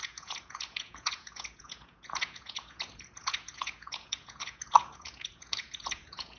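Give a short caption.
Yorkshire terrier lapping milk from a glass dish.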